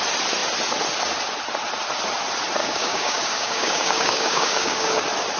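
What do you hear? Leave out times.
Wind rushing over the camera's microphone on a fast downhill descent.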